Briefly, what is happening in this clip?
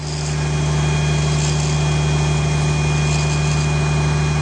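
Tow truck engine idling steadily, with two brief dips in the sound, each starting with a sharp click.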